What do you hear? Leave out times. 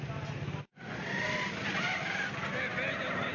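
A vehicle engine running steadily amid street noise, with voices talking in the background.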